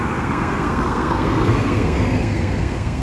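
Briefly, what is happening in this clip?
Cars passing close by on a brick-paved street.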